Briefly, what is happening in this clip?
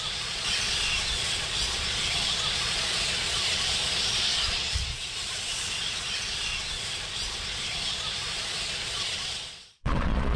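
A large colony of giant fruit bats (flying foxes) chattering and squeaking, over a steady high hiss of calls.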